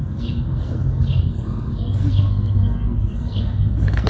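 Small birds chirping repeatedly over a steady low rumble, with a brief cluster of sharp clicks about four seconds in.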